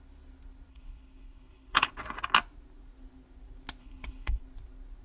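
Small plastic Plus-Plus building pieces clicking as they are pressed and snapped together by hand, with a quick run of clicks about halfway through ending in one sharp snap. A few single clicks and a dull knock follow later.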